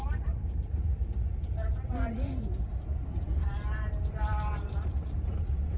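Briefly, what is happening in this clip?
Steady low rumble of a moving tour vehicle heard from inside the cabin, with indistinct voices talking over it throughout.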